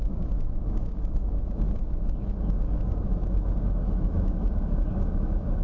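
A car's engine and road noise, a steady low rumble heard from inside the cabin while the car drives.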